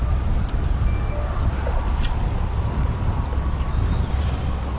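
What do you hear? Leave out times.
Wind buffeting the microphone outdoors, a low, uneven rumble that goes on throughout, with a few faint clicks.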